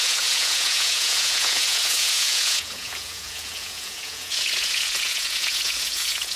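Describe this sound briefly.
Khoyra fish coated in salt and turmeric frying in hot mustard oil in an aluminium wok.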